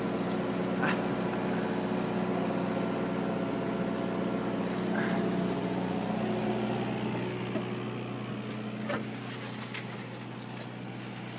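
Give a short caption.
Oyster boat's engine-driven hoist running with a steady mechanical drone while hauling up a rope of hanging oysters.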